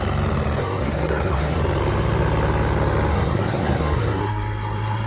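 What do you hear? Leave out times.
Diesel tractor engines, a three-cylinder Sonalika DI 50 and its opponent, running hard at full throttle, pulling against each other in a tug-of-war with black smoke pouring out. The engine note jumps abruptly several times.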